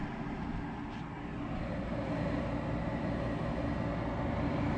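Draft inducer motor of a Carrier 48GS gas package unit running with a steady hum, a little louder about halfway through. The inducer runs but the burners stay unlit, and the control board reads a pressure switch fault.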